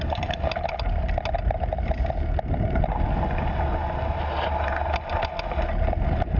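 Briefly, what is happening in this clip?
Trek Fuel EX8 mountain bike rolling fast down dirt singletrack, picked up by a camera mounted on the seat post: the knobby rear tyre on dirt and the bike rattling over bumps, under a steady hum.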